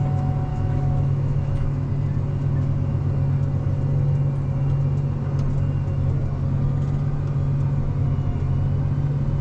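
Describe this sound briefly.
Tractor engine running at a steady pitch under load, a constant low drone.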